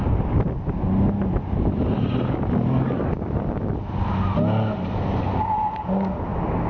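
Sports car engine being driven hard through an autocross course, its pitch climbing and dropping as it accelerates and lifts off. There is a quick up-and-down run of revs about two thirds of the way through.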